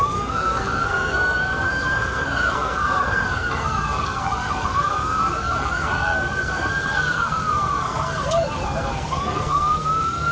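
Emergency siren in a slow wail, rising and falling about every four to five seconds, with fainter overlapping sweeps and a steady low rumble underneath.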